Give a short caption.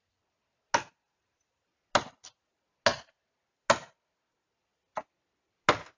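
Machete chopping wood.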